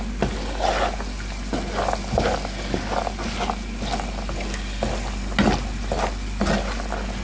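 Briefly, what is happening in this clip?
Wooden spatula stirring cooked beans in a pot, with irregular scrapes and soft knocks against the pot throughout.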